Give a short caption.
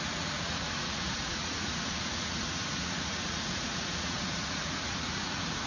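Automatic deburring machine running steadily, with its rotating brush heads spinning.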